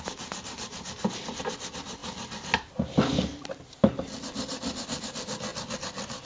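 Rapid back-and-forth hand scrubbing of a rear brake caliper bracket being cleaned up, about eight strokes a second, with a short pause and a knock about two and a half to three and a half seconds in before the scrubbing resumes.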